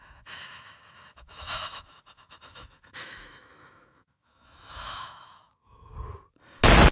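A person's soft breathy exhales, about six faint puffs spaced a second or so apart, then a short, very loud burst of noise near the end.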